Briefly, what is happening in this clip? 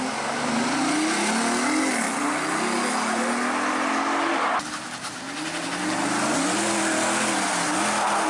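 Sports car engines accelerating hard away. The pitch climbs and drops back again and again as they change up through the gears.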